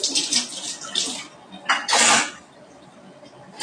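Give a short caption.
A person eating food off a fork close to a phone's microphone: four short, noisy slurps among quieter chewing and handling sounds.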